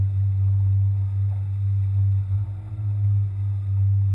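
A boat's outboard motor running at a steady low hum while the boat moves through the water.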